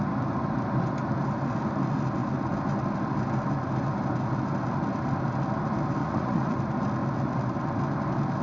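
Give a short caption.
Steady cabin noise of a jet airliner in flight, heard from inside the cabin: an even drone of engines and rushing air with a few steady low hum tones.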